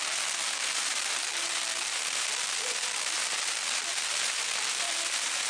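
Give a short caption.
Strings of Chinese firecrackers going off in a dense, continuous crackle of rapid small pops.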